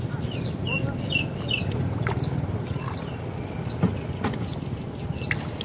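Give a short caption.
Outdoor countryside ambience.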